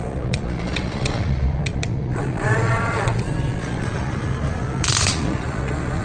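Huina radio-controlled toy excavator working: a steady electric motor hum with a few clicks, a whine that rises and falls in pitch about two and a half seconds in as the arm moves, and a short loud gravel crunch about four and a half seconds in as the bucket digs into the gravel pile.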